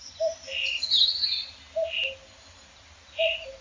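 Birds calling: a short call repeats about every second and a half, with other chirps in between, over a low steady outdoor rumble.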